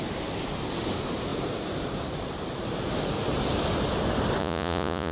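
Sea surf breaking and washing over breakwater rocks: a steady rush of waves that swells slightly in the second half.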